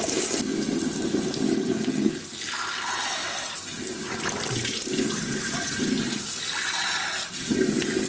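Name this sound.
water tap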